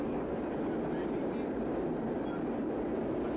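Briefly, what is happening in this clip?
Vintage R1-9 subway cars running through a tunnel: a steady, loud rumble of wheels on rail and running gear.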